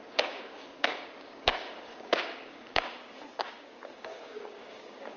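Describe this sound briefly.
Marching footsteps.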